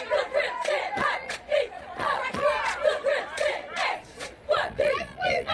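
A cheerleading squad chanting and yelling together in rhythm, with sharp hand claps and foot stomps keeping a steady beat.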